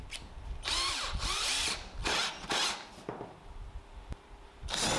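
Cordless drill run in about five short trigger bursts, its motor speeding up and dying away each time, spinning a homemade bit of three wood screws bound with cable ties.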